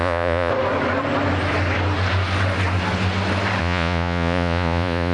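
Racing trucks' diesel engines running under power, a loud, steady engine drone.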